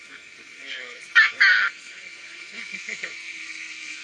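Steady whine of a zipline trolley running along the steel cable as a rider comes in, its pitch drifting slowly lower. Two short, loud, wavering cries cut in about one and a half seconds in.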